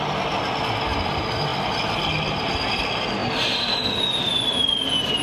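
High-pitched whine from a scale RC tractor-dozer's electric drive as it pushes sand, the whine falling steadily in pitch over the last two seconds, over a steady noisy din of the crowded hall.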